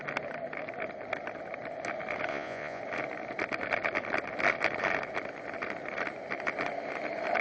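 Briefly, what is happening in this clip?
A bicycle riding on city streets, heard from a bike-mounted camera: a steady rush of road and wind noise with frequent rattling clicks and knocks as the bike goes over the pavement.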